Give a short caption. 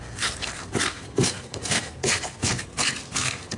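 Hands kneading and squeezing slime: quick runs of sharp pops and crackles as trapped air and the slime's texture give way.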